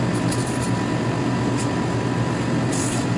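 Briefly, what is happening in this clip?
Ingredients being poured and tipped from small bowls into a glass blender jar, faint over a steady background hum.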